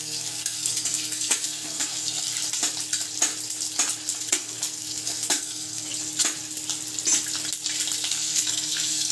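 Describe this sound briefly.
Whole peeled boiled eggs frying in hot oil in a steel kadhai: a steady sizzle with frequent sharp pops and crackles as the eggs spit in the oil. A faint steady hum runs underneath.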